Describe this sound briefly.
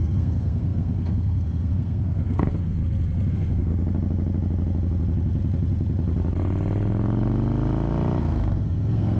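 2017 Harley-Davidson Low Rider S's Twin Cam 110 V-twin engine running at a steady cruise under way.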